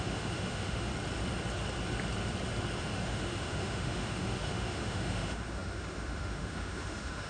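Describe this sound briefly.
Pot of water at a steady boil on a stovetop, heard as faint, steady bubbling.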